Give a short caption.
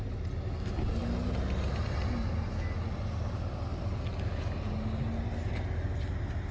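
A steady low rumble.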